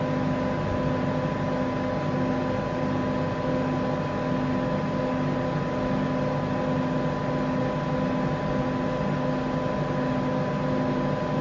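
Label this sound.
leak detector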